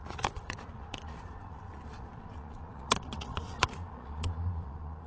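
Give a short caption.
Hands working at the intake side of a Skoda Superb 2.0 TDI's turbocharger, opening it up to look inside: scattered clicks and scrapes.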